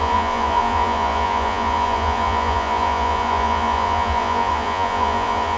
opencast / Tagebau Hambach, near Elsdorf, Germany - water pipe, drainage
Regierungsbezirk Köln, Nordrhein-Westfalen, Deutschland, July 2013